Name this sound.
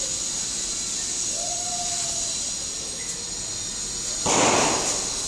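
thump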